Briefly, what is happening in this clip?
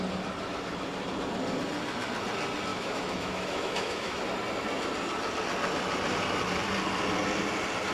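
AHM C-Liner HO-scale model diesel locomotive running on the track at 40% throttle, its motor and gears giving a steady growl. It grows gradually louder as the locomotive comes around toward the listener.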